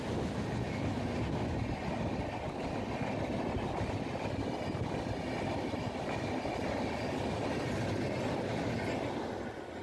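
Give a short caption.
A rake of LHB passenger coaches passing at speed, with a steady run of wheel clatter on the rails.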